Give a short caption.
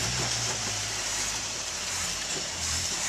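Rock crawler buggy's engine revving up and dropping back in repeated bursts as it crawls over boulders. A few sharp knocks come through.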